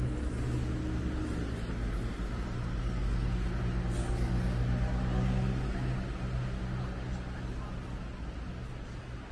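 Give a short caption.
City street traffic.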